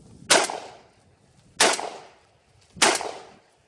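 Three shots from a Browning A-5 Light Twelve, a recoil-operated 12-gauge semi-automatic shotgun, fired about a second and a quarter apart. Each blast is sharp and trails off in a short echo.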